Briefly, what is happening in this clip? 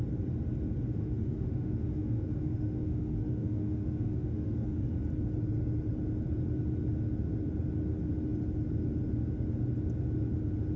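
Jet airliner's turbofan engines heard inside the passenger cabin in flight: a loud, steady drone with a constant hum running through it.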